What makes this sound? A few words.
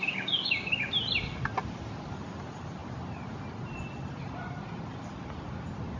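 eastern bluebird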